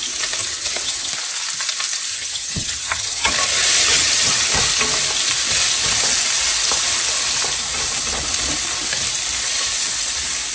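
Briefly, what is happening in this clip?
Chopped onions sizzling in a hot wok, stirred with a wooden spatula that scrapes and clicks against the pan.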